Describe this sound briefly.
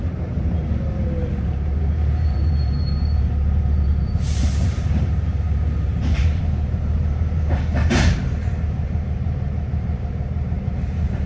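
Double-decker bus heard from its upper deck while driving, its engine a steady low drone under road noise and body rattles.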